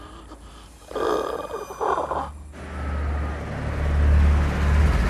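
A vintage car's engine running with a steady low rumble as the car pulls up, coming in about two seconds in. Before it, two short voice-like cries from the puppet.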